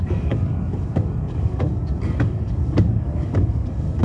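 Footsteps climbing stairs and stepping onto a wooden deck, a little under two steps a second, over a steady low rumble; the loudest step comes near the end.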